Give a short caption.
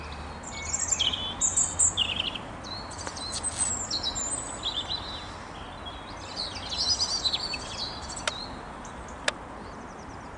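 Small birds chirping and singing in repeated short bursts, over a steady low rumble, with a couple of sharp clicks.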